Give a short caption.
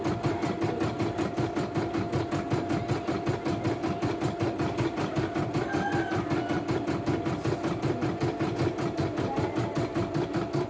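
YOKO computerized embroidery machine stitching a design, with a rapid, even needle rhythm over a steady motor hum.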